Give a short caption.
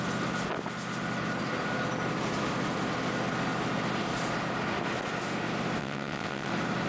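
Steady engine drone and road noise inside a classic car's cabin while cruising on the highway, with a few brief knocks.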